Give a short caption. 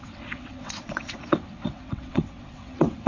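Granite pestle pounding and stirring wet shrimp-paste chili dip in a granite mortar.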